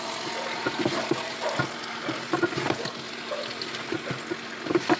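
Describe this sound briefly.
Chicken pieces frying in oil and spice paste in a nonstick pan, with a steady sizzle.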